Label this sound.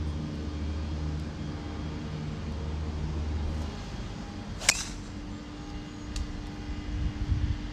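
vehicle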